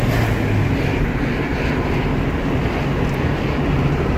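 Steady road and engine rumble from inside a moving vehicle on a paved mountain road, with wind buffeting the microphone. A low engine drone fades about a second in.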